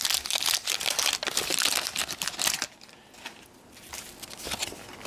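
Wax-paper baseball card pack wrapper being torn open and crinkled by hand, a dense run of sharp crackles that stops about two and a half seconds in, followed by faint rustling of the cards being handled.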